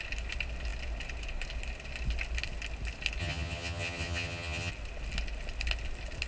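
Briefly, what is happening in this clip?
Underwater sound picked up through a camera housing: a constant fine crackling of clicks over a low rumble.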